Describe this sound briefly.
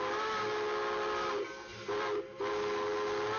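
Chime steam whistle of Nevada Northern Railway locomotive No. 81 sounding a chord of several notes in four blasts: long, long, short, long. This is the pattern of the standard grade-crossing whistle signal.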